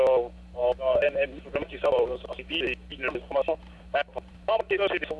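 Only speech: a voice talking over a telephone line, thin and cut off in the highs, with a steady low hum underneath.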